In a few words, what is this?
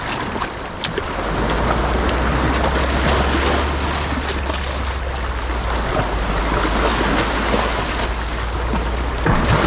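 waves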